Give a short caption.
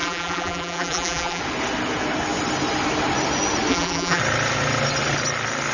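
A woodworking machine running as it cuts slots into the ends of wooden boards.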